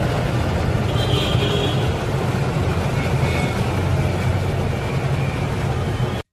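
Steady road and engine drone heard from inside a moving car at highway speed, with a faint brief high tone about one and a half seconds in. It cuts off suddenly near the end.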